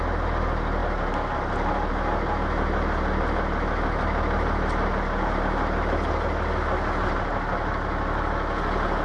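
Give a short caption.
Cummins 855 (335) diesel of a 1952 Kenworth CD521 running steadily under way at low speed through dual 7-inch exhaust pipes, a deep, even drone.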